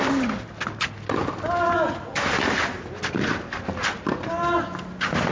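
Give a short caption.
Tennis rallies on clay: racket strikes of the ball, several paired with a player's grunt. Two stretches of crowd cheering and applause stand out as the loudest parts.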